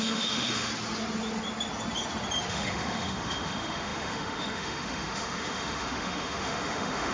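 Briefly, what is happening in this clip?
Heavy diesel truck engine running under way, its pitch rising and falling as it pulls, with other traffic passing close by several times.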